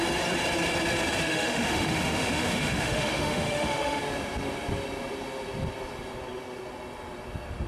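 InterCity 225 express train, Mark 4 coaches with a Driving Van Trailer at the rear, passing at speed: a loud rush of wheels on rail with several steady tones, fading about halfway through as the train draws away. Wind buffets the microphone near the end.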